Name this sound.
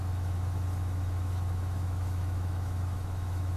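hum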